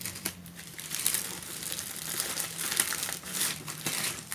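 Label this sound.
plastic wrap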